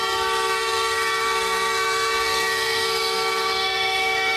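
Train air horn blowing one long, steady chord, cutting off abruptly near the end.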